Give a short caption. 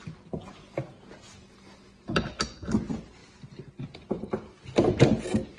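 Metal hand tools knocking and clicking against a wooden workbench and a Yamaha VMax brake caliper as a socket and ratchet are fitted to the caliper bolts. The sharp clicks are scattered.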